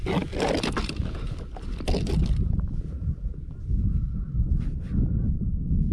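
Wind buffeting the microphone, with two bursts of crunching and rustling in the first three seconds as a winter tip-up and its line are handled at an ice hole and a hooked pike is pulled up by hand.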